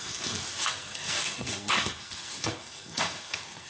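A small dog nosing and pawing at a cardboard box: scattered scrapes, rustles and clicks.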